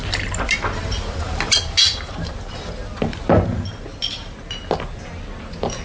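Glass and bottle clinking and knocking on a wooden bar counter: light clicks, two sharp clinks about one and a half seconds in, then a heavier knock a little later.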